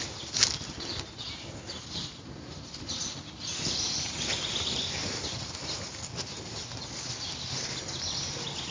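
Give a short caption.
Outdoor ambience with birds chirping in the background, coming and going in patches. Scattered soft clicks and rustles run through it.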